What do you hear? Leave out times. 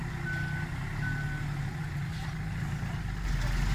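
Six-wheel dump truck's diesel engine running while it reverses, its reversing alarm sounding short beeps at one steady pitch.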